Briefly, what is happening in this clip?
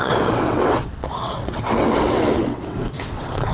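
A person blowing up a rubber balloon by mouth: several hard breathy blows with quick breaths taken in between.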